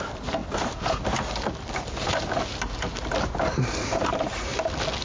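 Plastic dashboard vent trim of a VW T6 Transporter being pressed and clipped into place: an irregular run of sharp plastic clicks and knocks.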